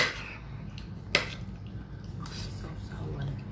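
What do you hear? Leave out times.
Metal spoon clinking and scraping against a dish in scattered light knocks.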